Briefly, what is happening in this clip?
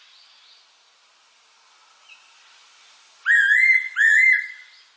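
Fairy pitta calling.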